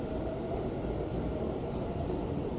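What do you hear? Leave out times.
Electric subway commuter train pulling out of an underground platform.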